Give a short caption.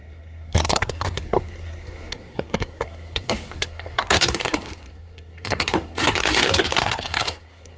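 A car tyre crushing a series of objects such as bell peppers, plastic toy vehicles and a coconut.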